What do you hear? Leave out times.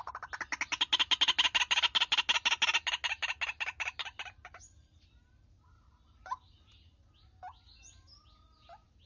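White-breasted waterhen calling.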